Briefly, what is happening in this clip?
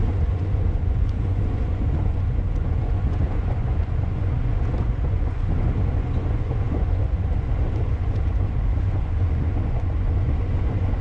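Wind rushing over the microphone of a camera on a moving bicycle: a steady, loud, low rumble with no break.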